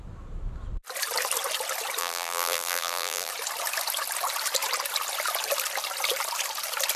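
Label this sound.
water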